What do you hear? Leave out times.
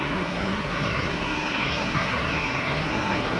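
Jet engines of a Boeing 737-800, its two CFM56-7B turbofans, running at taxi power: a steady rushing whine that grows louder as the airliner taxis closer.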